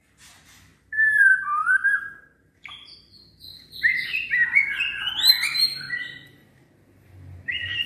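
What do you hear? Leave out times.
White-rumped shama (murai batu) singing in full voice.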